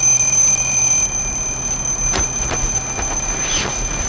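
Twin-bell alarm clock ringing steadily at a high pitch, then cutting off suddenly at the end. Two sharp knocks come a little past halfway through.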